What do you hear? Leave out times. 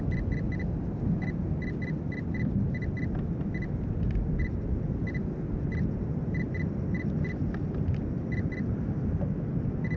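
Steady low rumble of wind on the microphone and water around a fishing kayak.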